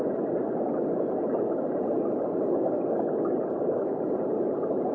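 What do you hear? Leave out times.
Underwater ambience: a steady, muffled rush of water with no breaks or distinct events.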